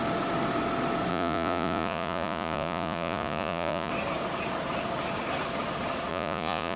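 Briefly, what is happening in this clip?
Fire trucks' engines running steadily at a fire scene.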